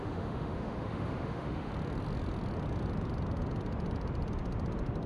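Steady wind rumbling on the microphone over surf noise from breaking waves. About three and a half seconds in, a fast, fine ticking joins.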